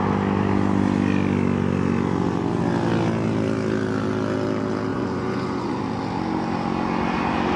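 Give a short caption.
Jet engines of an Airbus A320 airliner on final approach, a steady loud drone.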